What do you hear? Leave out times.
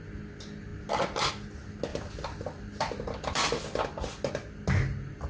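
Spice containers clicking and tapping as ground spices are shaken out onto a ceramic plate: a string of sharp clicks and knocks.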